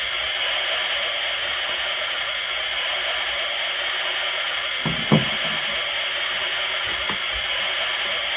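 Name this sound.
sizzle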